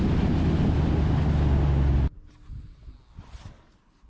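Wind buffeting the microphone of a boat running across the lake, with the boat engine's low steady hum underneath. It cuts off abruptly about halfway through, leaving only faint quiet sounds.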